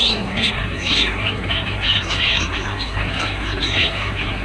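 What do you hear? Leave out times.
Caged pet birds chirping and squawking, many short calls scattered throughout, over a steady low hum.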